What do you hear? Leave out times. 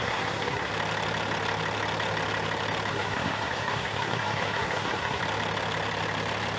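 Caterpillar C15 inline-six turbo diesel of a 2005 Kenworth W900 semi truck idling steadily, with no change in engine speed.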